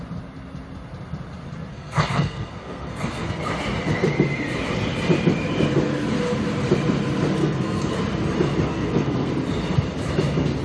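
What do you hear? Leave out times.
Korail electric commuter train pulling in past the platform: the wheels rumble and click over the rail joints.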